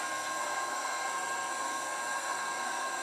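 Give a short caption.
Heat gun blowing hot air at about 500 degrees: a steady rush of air with a constant high whine over it.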